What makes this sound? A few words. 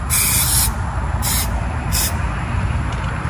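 spray paint can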